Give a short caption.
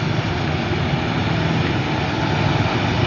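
Truck engine running steadily as the truck rolls slowly toward the listener, a low hum over faint road noise.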